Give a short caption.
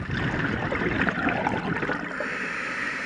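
Scuba regulator exhaust.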